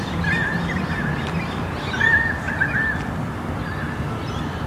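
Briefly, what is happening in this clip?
Pied currawong calling.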